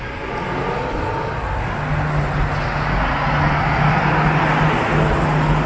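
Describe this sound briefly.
A car passing on a city street.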